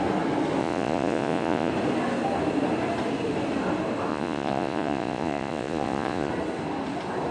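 Hankyu 5100 series electric train pulling out of the station, its running noise steady as it moves away.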